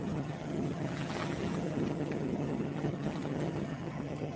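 Pontoon boat motor running steadily, mixed with wind buffeting the microphone and water noise.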